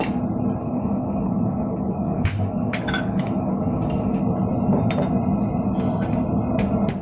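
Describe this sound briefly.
Hammer blows on red-hot steel held in tongs on an anvil.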